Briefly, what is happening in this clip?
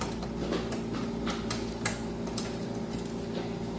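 HP laptop's plastic case being handled and worked apart: scattered clicks and light taps.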